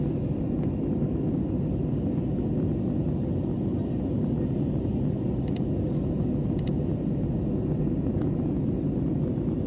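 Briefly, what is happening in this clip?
Jet airliner cabin noise in flight: the steady rush of the engines and airflow.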